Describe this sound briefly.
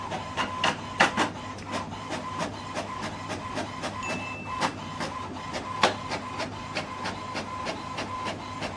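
HP Smart Tank 7605 inkjet printer printing a double-sided job.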